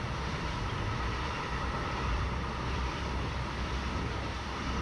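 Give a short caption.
Volkswagen Amarok pickup driving on a dirt off-road course, its engine running with a steady rumble from the vehicle.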